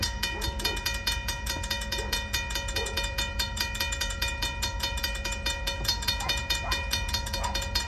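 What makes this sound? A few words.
crossing bell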